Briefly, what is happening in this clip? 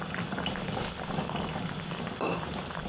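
Spicy skate stew boiling hard in a stainless steel pot, a steady bubbling with fine crackling. A few sharp clicks stand out.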